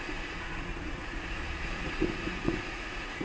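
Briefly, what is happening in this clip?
Steady rush of airflow buffeting a camera microphone on a paraglider in flight.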